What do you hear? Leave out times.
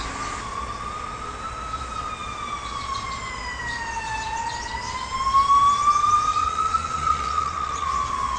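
An emergency vehicle's siren wailing.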